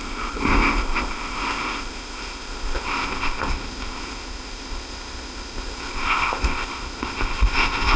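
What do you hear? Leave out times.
Irregular knocks, bumps and scrapes of a plastic kayak being handled and shifted on a pickup truck bed, with rubbing noise close to the microphone.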